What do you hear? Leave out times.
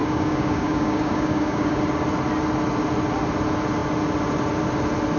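Steady drone of the barge-loading machinery, with a constant hum, as crushed stone pours off an overhead conveyor into a barge's hold.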